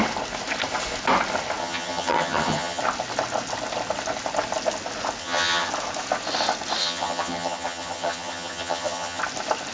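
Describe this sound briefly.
Broth simmering in a metal pot, with several sharp clicks and knocks of kitchenware.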